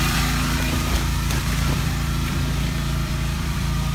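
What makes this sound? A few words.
blower fan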